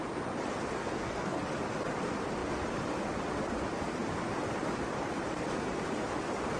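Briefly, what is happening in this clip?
Shallow rocky stream rushing over rocks and small riffles: a steady, even rush of running water.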